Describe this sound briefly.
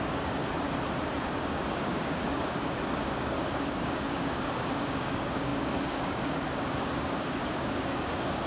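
A line of CNRM rope-twisting machines making nylon and PP raffia rope, running with a loud, steady mechanical whirring drone and an even hum.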